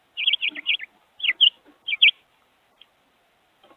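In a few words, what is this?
birds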